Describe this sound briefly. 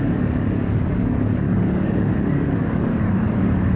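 Road traffic on a wide city avenue: cars and motorcycles passing in a steady stream.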